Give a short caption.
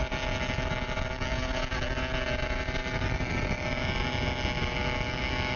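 Yamaha RX-King 135cc single-cylinder two-stroke running at a steady cruising speed through a 'packing power' aftermarket exhaust, its pitch holding nearly constant. Wind buffets the microphone throughout.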